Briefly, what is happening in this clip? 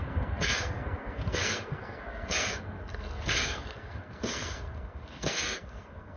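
Fingers driven again and again into a bucket of sand.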